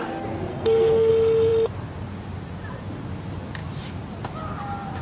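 Telephone ringback tone on an outgoing call: one steady beep lasting about a second, starting about a second in. It signals that the called phone is ringing and has not been answered.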